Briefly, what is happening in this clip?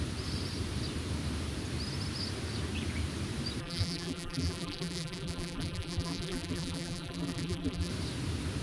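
Countryside outdoor ambience.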